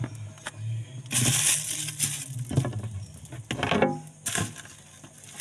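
Plastic containers and food being handled and taken out of a refrigerator: irregular clattering and knocking, with two longer rustling bursts, about one and a half seconds in and again about four and a half seconds in.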